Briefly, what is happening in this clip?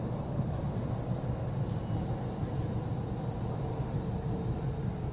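Driverless Doha Metro train running through a tunnel, heard from inside the front car: a steady low rumble of wheels and running gear.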